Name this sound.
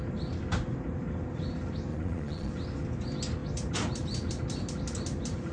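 chirping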